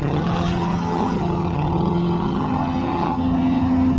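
Honda CBR500R motorcycle's parallel-twin engine accelerating hard. Its pitch climbs, eases a little over a second in, climbs again, then drops sharply at a gear change near the end and holds steady.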